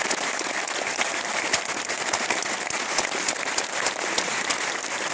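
Audience applauding, a dense steady patter of clapping with sharper individual claps from hands close by.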